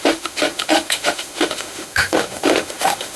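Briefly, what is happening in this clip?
Close-up biting and chewing of a crumbly white block of clay.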